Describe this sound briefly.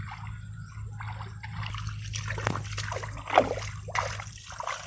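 Irregular splashing and sloshing of shallow muddy water, as water is thrown out of the pool with a plastic bucket and hands work through the mud.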